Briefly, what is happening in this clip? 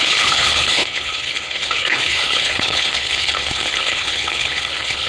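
Cumin seeds crackling in hot oil in an aluminium pressure cooker.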